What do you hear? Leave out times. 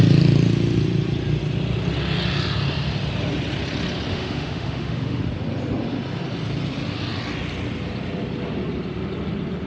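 Steady low rumble of a Boeing 737-800's CFM56 jet engines as the airliner flies over.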